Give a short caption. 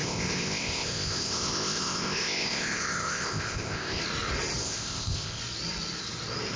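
Electric RC drift cars sliding on concrete, their hard drift tyres hissing as they scrub across the surface.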